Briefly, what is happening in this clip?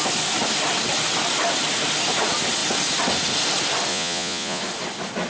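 Steam-hauled passenger train heard from inside a carriage.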